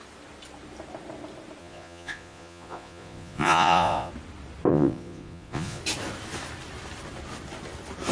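A man's short breathy sounds, the loudest about four and a half seconds in. Near the end comes the rustle of a paper napkin wiped over his mouth and nose.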